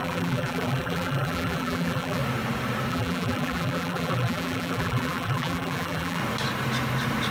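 Batter-coated shrimp deep-frying in hot oil, a steady sizzle over a low hum, with a few sharp pops of spattering oil in the last couple of seconds.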